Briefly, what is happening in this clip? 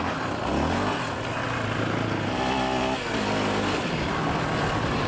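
Yamaha Raptor 700R ATV's single-cylinder four-stroke engine running while riding, its pitch rising and falling as the throttle is worked.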